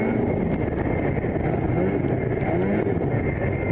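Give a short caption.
Ski-Doo snowmobile engine running under way, its pitch rising and falling repeatedly as the throttle is worked.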